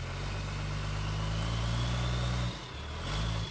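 Dodge Ram 1500 pickup's V8 engine running under throttle as the truck is driven up a car trailer's ramps. The engine note swells, drops off about two and a half seconds in, then surges twice near the end, with a sharp knock just before it ends.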